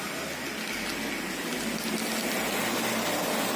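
Steady background rumble with a low hum, swelling a little toward the end, and a faint click just after the start.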